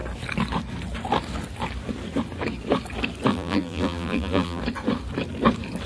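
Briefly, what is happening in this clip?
Close-miked wet chewing and lip-smacking of someone eating corn on the cob.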